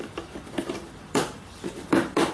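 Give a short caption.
Hands handling a hard plastic tool case.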